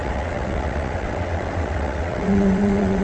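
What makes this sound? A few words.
3D printer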